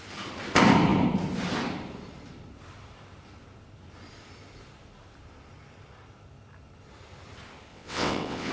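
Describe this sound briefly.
A taekwondo athlete's forceful breathing while performing the Keumgang poomsae.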